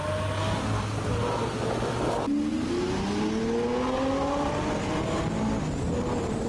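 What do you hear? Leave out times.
Lamborghini supercar engine running at low, fairly steady revs.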